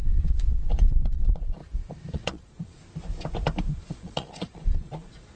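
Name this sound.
wind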